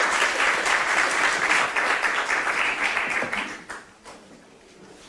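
Audience applauding, a dense crackle of many hands clapping that fades away about three and a half seconds in.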